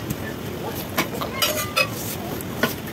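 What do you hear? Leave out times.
Metal spoon clinking lightly against an enamel baking pan as liquid is spooned over layered pastry: about seven short, separate clinks with quiet between them.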